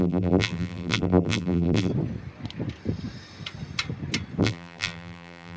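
Sharp metallic clinks, about ten at irregular spacing, as a steel trowel knocks against the reinforcing bars while wet concrete is worked into a slab's rebar mesh, over a low, uneven rumble.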